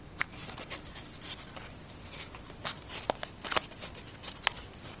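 Small sheet of origami paper rustling and crackling as fingers fold and crease it: a string of short, crisp crinkles, thickest a little past the middle.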